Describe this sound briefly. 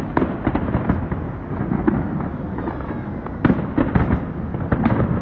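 Fireworks display going off: a continuous rumble and crackle of shells bursting, with many sharp bangs scattered through it.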